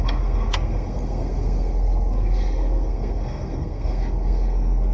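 Steady low rumble of wind buffeting the microphone aboard a small boat, with a few light knocks.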